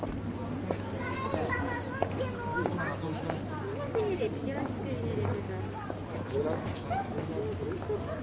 Strada Michael Weiss, Brașov, Romania - 2020 Christmas in Brasov, Transylvania, Crowded Main Street
A crowded main street on Christmas. In the distance a church bell rings for the hour. Recorded with Superlux S502 Stereo ORTF mic and a Zoom F8 recorder.